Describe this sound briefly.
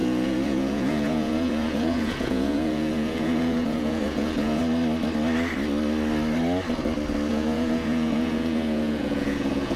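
2016 KTM 300 XC-W two-stroke dirt bike engine running under load through its Pro Circuit expansion pipe, revving up and down as the rider works the throttle.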